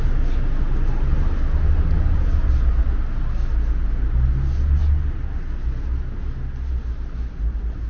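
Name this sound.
street ambience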